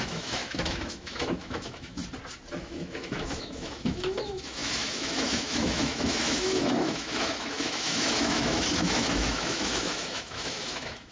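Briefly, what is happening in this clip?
Plastic bag and paper packaging rustling as they are handled.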